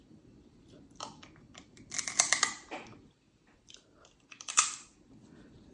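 Close-up eating sounds of snow crab legs: shells cracking and chewing, in three bursts of sharp crackles, the loudest about two to three seconds in and another about four and a half seconds in.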